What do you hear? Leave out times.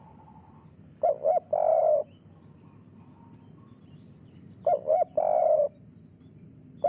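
Spotted dove cooing in the three-note 'kuk 3' style. It opens with a quick run of about five short rising-and-falling notes.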